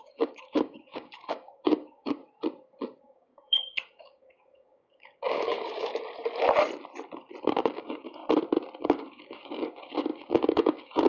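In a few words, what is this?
ice crunching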